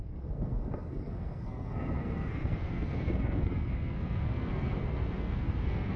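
Wind buffeting the microphone of a paraglider pilot's camera during launch and the first seconds of flight: a steady low rumble.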